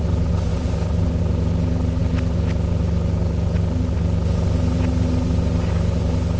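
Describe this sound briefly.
A steady low hum with hiss, unchanging throughout.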